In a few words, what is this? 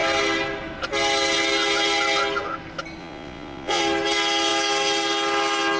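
train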